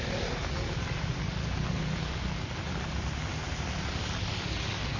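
Rain and traffic on a wet city street: a steady hiss of tyres and rain over a constant low rumble.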